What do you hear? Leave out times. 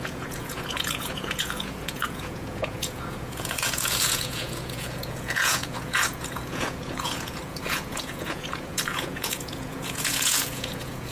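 Close-miked bites and chewing of a Gourmet crispy hot dog, its fried batter crust giving irregular crisp crackles.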